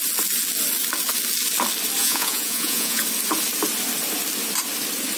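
Chopped capsicum, green chillies, garlic and spring onion sizzling in hot oil in a stainless steel frying pan as they sauté, stirred with a few sharp clicks of the utensil against the pan.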